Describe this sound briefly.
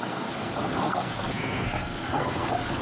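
Bicycle riding along a paved path: steady wind buffeting on the handlebar-mounted microphone over tyre rolling noise, with small irregular ticks and rattles.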